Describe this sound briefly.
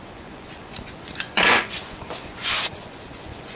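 Scissors cut a thin spool thread.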